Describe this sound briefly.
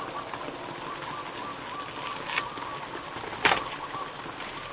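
Outdoor ambience: a steady high-pitched insect drone with repeated short chirps. A few sharp clicks come as adhesive flashing tape is pressed and smoothed onto plywood sheathing.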